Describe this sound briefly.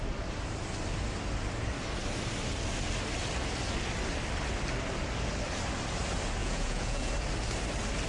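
Steady rush-hour traffic and rain on wet road.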